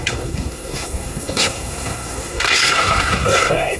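A steel shovel scooping anthracite coal and feeding it into a coal-fired steam boiler's firebox. Two sharp clinks of coal on metal come first, then a longer scraping rattle from about two and a half seconds in, ending in a hard knock.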